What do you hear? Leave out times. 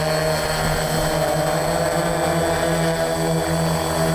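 Remote-controlled drone helicopter's electric motors and propellers whining close to its onboard camera, several steady tones wavering slightly in pitch as it flies.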